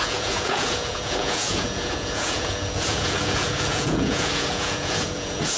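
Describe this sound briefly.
Cloth and wadding rustling and rubbing as hands pack stuffing into the base of a fabric-covered body, with scattered light knocks and taps against a wooden tabletop.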